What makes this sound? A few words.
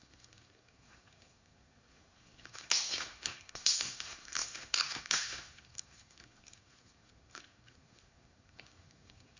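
slime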